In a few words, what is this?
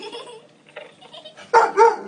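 dog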